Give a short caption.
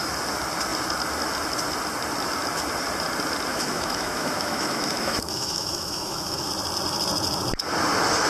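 Street traffic noise.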